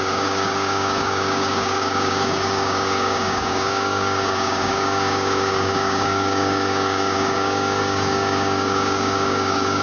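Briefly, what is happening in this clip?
Motorboat engine running steadily at speed while towing, a constant drone with the rush of the churning wake water beneath it.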